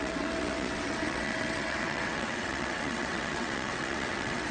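Bounce-house inflator blower running steadily, a loud fan whoosh keeping an inflatable yard decoration filled with air.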